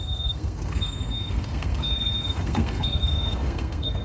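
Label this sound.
mobility scooter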